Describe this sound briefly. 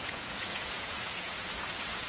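Soft rain falling steadily on zinc sheeting: a dense, even patter of drops ticking on the metal.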